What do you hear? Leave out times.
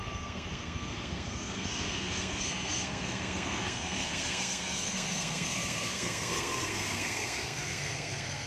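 ATR 72-600's twin Pratt & Whitney PW127M turboprops and propellers on landing, passing close by: a loud drone with a whining tone that falls in pitch as the aircraft goes past.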